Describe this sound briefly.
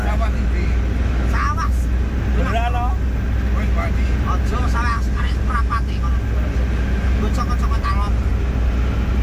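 Steady low road and engine rumble inside an Isuzu Panther's cabin as it drives at speed, with men talking over it.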